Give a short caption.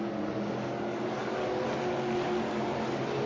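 A pack of dirt-track street stock race cars racing, their engines running hard together.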